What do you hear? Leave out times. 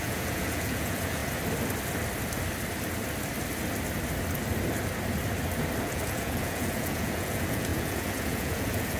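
Heavy rain pouring down onto a paved parking lot and parked cars, a dense, steady hiss.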